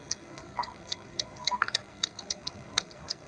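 A knife slicing green chillies held in the hand: faint, quick, irregular crisp clicks, several a second.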